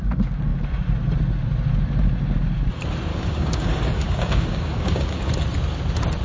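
Converted school bus driving slowly over a rough dirt road: a steady low rumble of engine and tyres, with scattered rattles and knocks from about three and a half seconds in.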